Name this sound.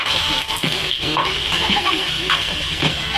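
knife chopping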